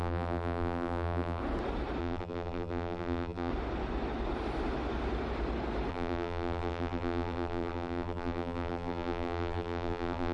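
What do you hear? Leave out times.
Steady rumbling drone of a large car ferry's engines on deck with a rushing noise over it, while the ship manoeuvres in harbour with a tugboat alongside.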